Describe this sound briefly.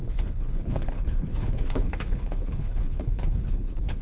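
Cabin noise of a 2013 Suzuki Jimny SZ4 with its 1.3-litre inline-four, driven slowly over a rough, rutted track: low engine hum with frequent knocks and rattles from the body and interior.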